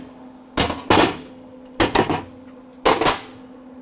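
Locking-pliers clamps being released from the edge of a steel floor pan and set down on the sheet metal: about five sharp metallic clanks, roughly one a second, each ringing briefly.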